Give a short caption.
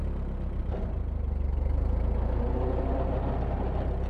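Ford 8N tractor's four-cylinder engine running with the PTO engaged, spinning the Woods M5 rotary cutter's blades while the hydraulic three-point lift raises the cutter.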